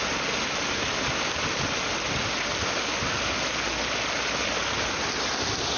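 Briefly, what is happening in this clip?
Water cascading down a mossy rock face in a small waterfall, a steady rushing splash that holds even throughout.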